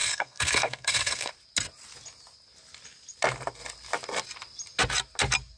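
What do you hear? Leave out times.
Repeated sharp strikes of a hand tool on wood.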